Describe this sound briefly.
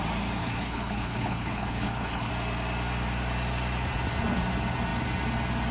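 Mack RD roll-off truck's diesel engine running while its hoist pulls a roll-off dumpster up the tilted frame.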